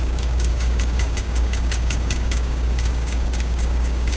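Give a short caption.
Hand ratchet clicking in three short runs of quick, even clicks as bolts are run in, over a steady low hum.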